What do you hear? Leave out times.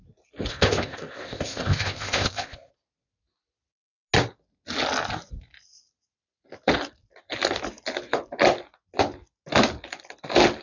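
Clear plastic wrap crinkling and tearing as it is cut open with a utility knife and pulled off a steel bed frame, in irregular crackling bursts with a few sharp cracks.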